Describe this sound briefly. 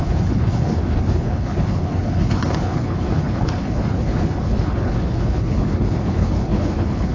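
Cabin noise of a Boeing 787-9 on its takeoff roll, heard at a window seat beside its Rolls-Royce Trent 1000 engine: a steady deep rumble of jet engines and wheels on the runway.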